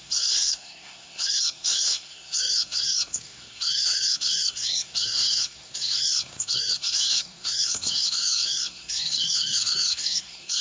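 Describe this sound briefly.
Bird-lure recording of a brown-throated sunbird (kolibri kelapa) mixed with a little spiderhunter (sogon).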